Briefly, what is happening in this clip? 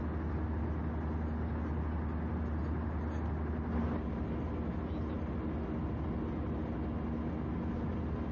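Steady cabin noise of an Airbus A320-214 in cruise, from the engines and the airflow, heard from inside the cabin over the wing.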